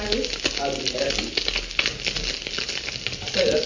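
Largemouth bass fillets pan-searing in butter in a stainless frying pan: a steady sizzle with fine crackling throughout.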